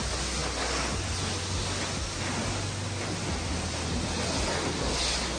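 Pressure-washer jet spraying water onto a car's body, a steady hiss with a low hum beneath it.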